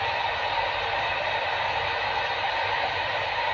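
Steady noise inside a car cabin: a low engine and road hum under an even hiss.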